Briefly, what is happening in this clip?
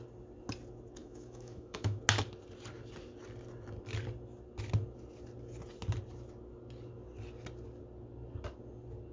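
Irregular clicks and taps of rigid plastic top loaders holding trading cards being handled and stacked on a table, over a faint steady hum.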